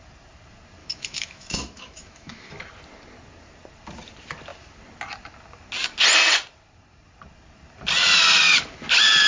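Cordless drill driving a screw into the cast metal core of a padlock. It gives a short burst about six seconds in, then two longer runs near the end, and its whine drops in pitch as the screw bites into the metal.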